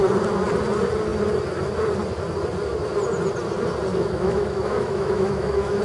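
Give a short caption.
Honeybees buzzing at a hive's flight entrance.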